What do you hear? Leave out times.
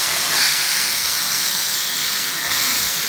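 D51 steam locomotive starting off, its cylinder drain cocks blasting steam in a loud, steady hiss.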